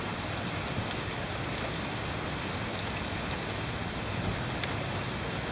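Steady rain falling on grass and leaves, an even hiss with scattered faint drop ticks.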